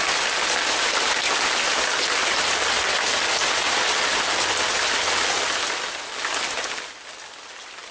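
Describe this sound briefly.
Heavy rain pouring down, a dense steady hiss scattered with the ticks of single drops.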